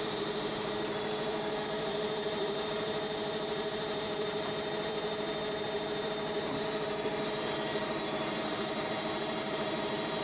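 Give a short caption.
A machine's steady whining hum, with several tones sounding together.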